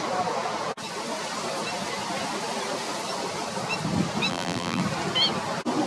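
Steady outdoor background noise with a few short, high bird chirps between about three and a half and five and a half seconds in. The sound cuts out briefly twice.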